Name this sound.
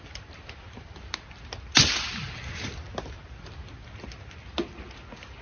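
camp stove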